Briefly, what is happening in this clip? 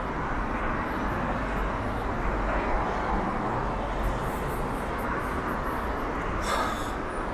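City street ambience: a steady wash of road traffic with a low rumble and vehicles swelling past.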